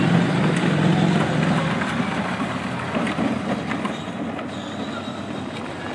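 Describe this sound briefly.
Modified Tonka dump-truck Power Wheels ride-on toy driving off over gravel and grass: its electric drive motors and gearboxes whir steadily while the rubber-tracked rear tyres roll over the ground.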